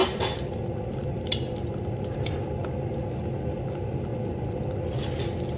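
Egg frying in a pan: steady bubbling and sizzling with light crackle, and two short sharp pops or clicks, one just after the start and one about a second in.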